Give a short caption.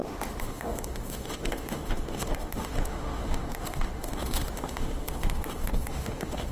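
A person chewing and biting soft, chewy food in a thick sauce, close to the microphone: constant wet, irregular mouth clicks and smacks.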